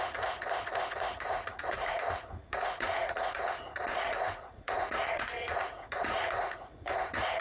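A homemade beat: sharp taps in a steady rhythm over a repeating buzzing tone, played in bars of about two seconds with short breaks between them.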